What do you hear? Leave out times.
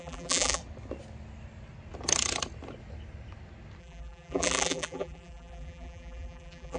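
Ratchet head of a torque wrench clicking as it is worked on a roof-rail bolt.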